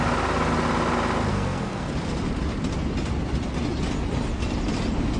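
An engine-like hum that slides down in pitch and fades about one and a half seconds in, giving way to the rattling clickety-clack of a toy train running along its track.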